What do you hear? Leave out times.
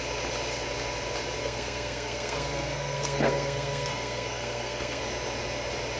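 Steady fan and electrical hum of a Creality CR-10S 3D printer, with a few light clicks.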